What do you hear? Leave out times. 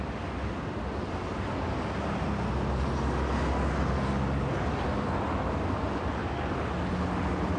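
City street traffic.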